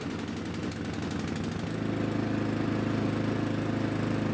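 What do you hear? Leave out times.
Toro snowblower's small gas engine just started on choke with the throttle at the rabbit setting.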